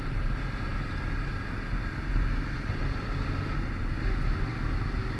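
Motor scooter's small engine running steadily while cruising at low road speed, mixed with wind and road noise.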